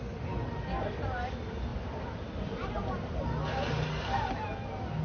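Background chatter of people at nearby tables over a steady low rumble, with no voice close to the microphone.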